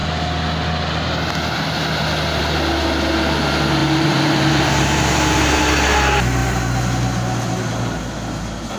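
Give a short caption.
Diesel engine of a loaded concrete mixer truck driving past and pulling away up a slope. It runs as a steady low hum that grows loudest as the truck passes.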